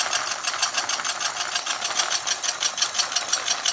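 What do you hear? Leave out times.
Handmade model dual-power electric engine running on 12 V DC, its coil motors turning the flywheel, reduction gear and propeller shaft.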